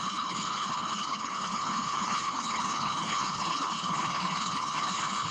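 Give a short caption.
Model train running steadily: a pair of OO-gauge class 20 diesel locomotives hauling Accurascale HAA merry-go-round hopper wagons, a continuous hum of locomotive sound and wheels on the track.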